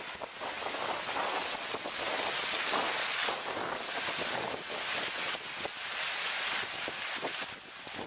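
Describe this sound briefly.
Rows of fountain jets spraying up from the pool floor and splashing back into the shallow water.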